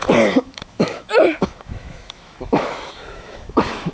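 A person breathing hard and gasping close to the microphone, with a loud breath about once a second, a few of them voiced.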